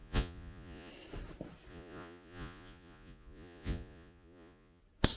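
Tent pole clips on a Tarptent Scarp 1 being snapped onto the poles by hand: three sharp clicks, the last the loudest, over faint rustling of the tent fabric.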